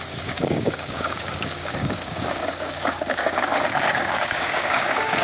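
Outdoor ambience during bullock ploughing: a steady hiss, like wind on the microphone, with scattered crackles and a few soft low thumps.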